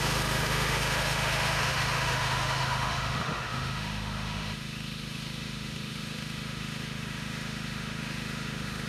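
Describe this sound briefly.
Small engine of a crawler-tracked walk-behind cultivator running steadily under load as it works the soil between cabbage rows.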